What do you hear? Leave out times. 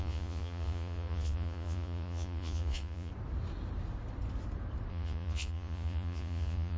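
Steady low rumble of road noise inside a moving car.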